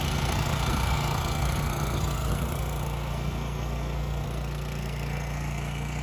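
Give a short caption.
A truck-powered borehole drilling rig running, its engine note steady with the drilling machinery going.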